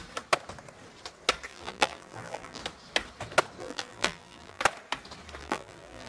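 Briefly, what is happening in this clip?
Skateboard tail pops and deck landings on concrete.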